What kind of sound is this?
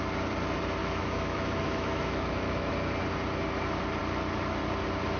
Soundscapes > Urban
Bus stopped 24
Where: Hervanta Keskus What: Sound of a bus stopped at a bus stop Where: At a bus stop in the evening in a cold and calm weather Method: Iphone 15 pro max voice recorder Purpose: Binary classification of sounds in an audio clip
bus, traffic, transport